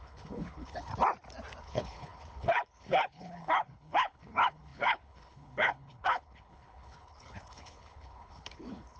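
A dog giving a run of about ten high-pitched barks, roughly two a second, while dogs chase and play-fight; the barking stops about six and a half seconds in.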